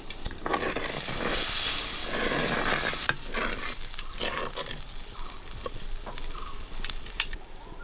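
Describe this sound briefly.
Food sizzling in hot oil in a cooking pan while a spoon stirs it, with repeated clicks and knocks of the spoon against the pan.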